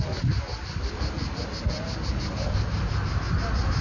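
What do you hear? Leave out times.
Cicadas singing.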